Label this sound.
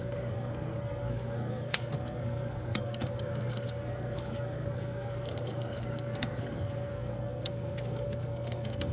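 screwdriver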